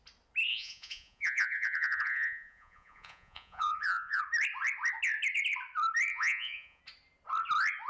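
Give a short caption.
A caged white-rumped shama singing loudly.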